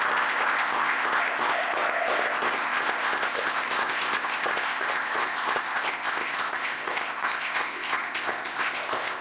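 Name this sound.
applause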